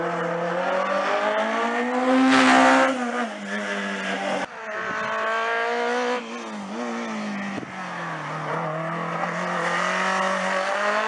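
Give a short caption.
Racing car engines revved hard through a slalom of cones, the pitch climbing and falling again and again with throttle lifts and gear changes.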